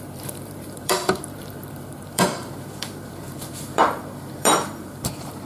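Metal fork stirring steak tips and vegetables in a Cosori air fryer basket, with about eight sharp clinks and knocks of metal on metal, irregularly spaced.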